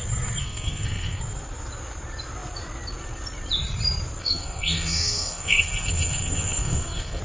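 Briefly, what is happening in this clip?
Steady high-pitched insect buzz.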